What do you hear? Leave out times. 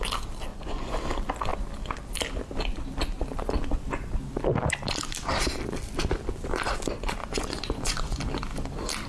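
Close-miked biting and chewing of a crusty, herb-flecked baked bread, with many crisp crunches throughout.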